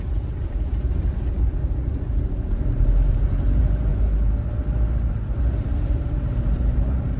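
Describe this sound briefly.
A car driving.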